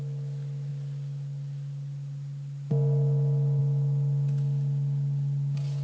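A deep gong struck twice, at the start and again about two and a half seconds in, the second stroke louder. Each stroke rings on with a steady, pure low hum and slowly fades.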